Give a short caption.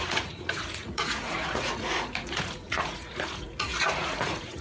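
Wooden spoon stirring thick, cheesy macaroni goulash in a pot: wet squelching of the pasta, with irregular knocks and scrapes of the spoon against the pot.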